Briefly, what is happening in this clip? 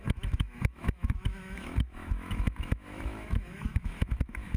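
Dirt bike engine running on a motocross track, rising and falling in pitch as the rider works the throttle. Heavy wind buffeting and irregular knocks from bumps hit the rider-worn action camera's microphone.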